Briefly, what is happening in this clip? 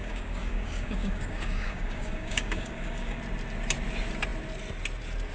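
A four-wheel-drive vehicle driving along a bumpy dirt track, heard from inside the cab: a steady low engine and road rumble with frequent rattles and knocks as it goes over the ruts.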